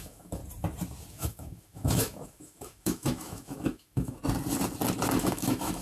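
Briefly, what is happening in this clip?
Scissors cutting and scraping along packing tape on a cardboard box, with the tape being peeled and torn off and the cardboard rustling and knocking, in short irregular bursts.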